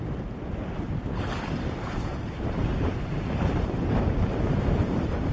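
Wind buffeting the camera microphone in gusts, over the sound of choppy water.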